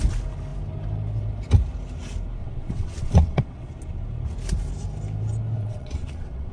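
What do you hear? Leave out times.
Car idling and creeping at low speed, heard from inside the cabin as a steady low hum, with a few short sharp clicks or taps scattered through.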